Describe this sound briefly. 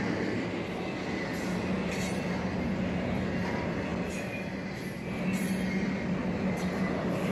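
Intermodal freight cars rolling past at speed.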